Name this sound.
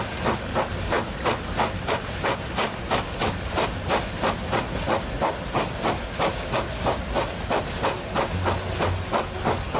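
steam locomotive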